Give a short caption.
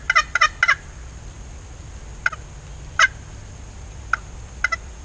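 Wild turkey calling.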